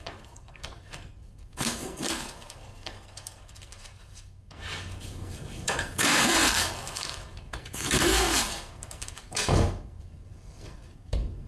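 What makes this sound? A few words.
cordless ratchet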